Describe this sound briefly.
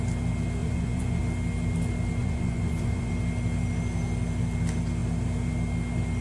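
A steady low hum with a thin constant high tone above it, and a few faint small clicks.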